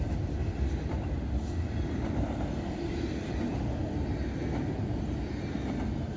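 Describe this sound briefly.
Double-stack intermodal freight train's well cars rolling past at close range: a steady rumble of steel wheels on rail with occasional sharp clanks.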